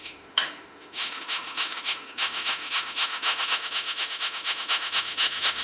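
Raw potato scraped over the shredding blades of a flat metal hand grater: two short strokes, a brief pause, then quick, even rasping strokes from about half a second in.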